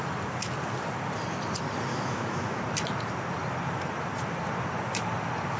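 Steady outdoor hiss with three sharp clicks spread through it, from a fishing rod and reel being handled in a plastic kayak.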